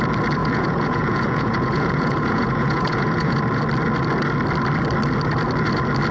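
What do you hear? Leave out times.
Motorboat engine running at a steady speed, a constant droning hum with no change in pitch or level.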